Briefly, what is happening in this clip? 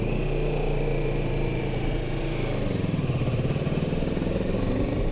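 Motorcycle riding at speed, with steady wind rush over the microphone and two brief whooshes.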